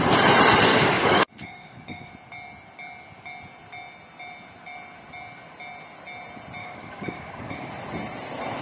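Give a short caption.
Japanese level-crossing warning bell dinging in steady, evenly spaced two-tone pulses.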